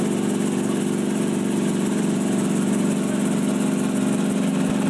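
Helicopter engine and rotor running steadily, heard from inside the cabin: a constant drone made of several even tones.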